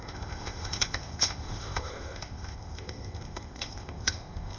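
Scattered, irregular faint clicks and crunches of a person moving about inside an empty concrete silo, over a low rumble.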